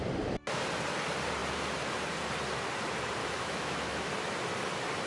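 Steady rushing of water pouring over a small rocky woodland cascade. It drops out for an instant about half a second in.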